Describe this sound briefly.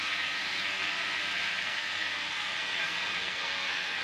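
Pedal-powered blender running steadily: a bicycle drive wheel spins the blender base by friction and the blades churn fruit into a smoothie. It is a loud, even whirring with a steady hum underneath.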